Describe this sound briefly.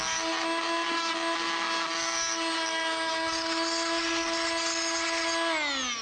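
Wesco oscillating multi-tool running steadily with a square plunge-cut blade, undercutting the bottom of a wooden door jamb, a steady buzzing whine with the rasp of the blade in the wood.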